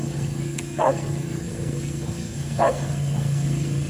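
A dog barking, three single barks a second or two apart, over a steady low hum.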